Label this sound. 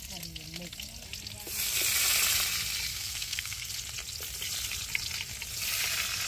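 frying oil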